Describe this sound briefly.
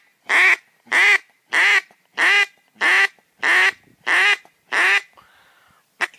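Duck quacking.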